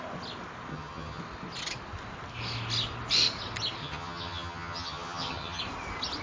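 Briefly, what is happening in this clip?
Garden birds, among them house sparrows, chirping.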